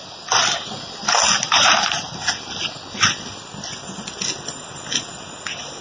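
Footsteps crunching through dry fallen leaves and mulch: a string of irregular crisp crunches, loudest about one and a half to two seconds in, then lighter ones.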